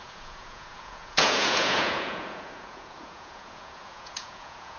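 A single rifle shot about one and a half seconds in, from an AR-style rifle, its report echoing and dying away over about a second. It is one shot of a group fired to zero the scope. A short sharp click follows near the end.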